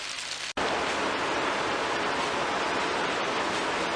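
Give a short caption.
Coal washing plant machinery running with a steady low hum under a rushing noise.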